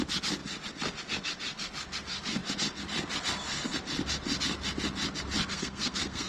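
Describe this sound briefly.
A bare hand rubbing shoe cream into the sleeve of a leather jacket.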